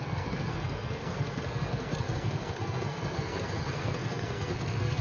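Lionel model train freight cars rolling past on the track: a steady rumble and rattle of metal wheels on the rails.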